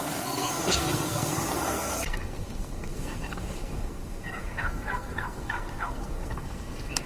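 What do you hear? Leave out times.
Gould's wild turkey gobbling.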